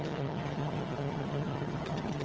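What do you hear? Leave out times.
Service workshop background noise heard from inside a parked car: a steady hum with a few sharp clicks and knocks scattered through it.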